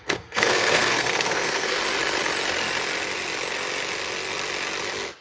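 Cordless reciprocating saw cutting through an oil pickup tube clamped in a bench vise: two quick blips of the trigger, then a steady cut of about five seconds that stops abruptly shortly before the end.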